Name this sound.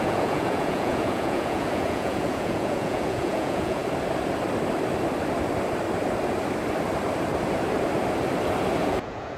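ocean waves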